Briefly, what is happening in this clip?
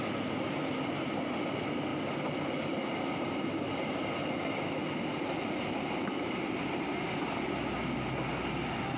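Argo Parahyangan passenger train passing slowly.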